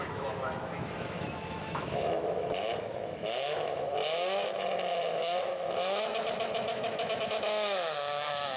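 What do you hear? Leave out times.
Drag-race cars, a turbocharged Mitsubishi Lancer Evolution X GSR among them.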